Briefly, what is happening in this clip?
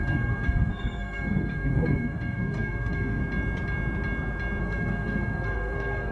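A train rolls past with a low rumble.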